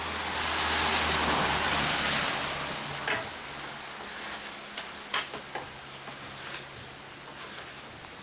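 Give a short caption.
Drawknife shaving a spruce shake clamped in a wooden shaving horse.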